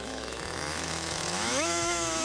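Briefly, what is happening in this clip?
Two-stroke chainsaw bucking a shagbark hickory log.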